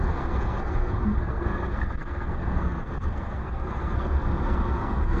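Go-kart engine running at racing speed, heard from onboard the kart, with a loud, uneven low rumble throughout and other karts running close by.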